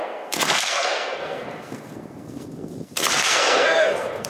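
Two shots from an AK-pattern rifle, about half a second in and about three seconds in, each trailing off in a long echo.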